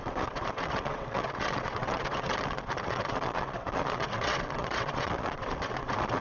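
Steady road and wind noise of a car driving at highway speed, heard from inside the cabin through a dashcam microphone.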